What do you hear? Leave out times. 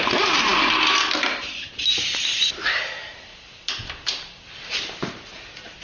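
Steering-gearbox mounting bolts on a Jeep Cherokee XJ frame being undone.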